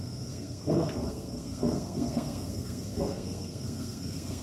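Steady high-pitched drone of insects in the trees, with a few soft low thumps about once a second, the loudest about a second in.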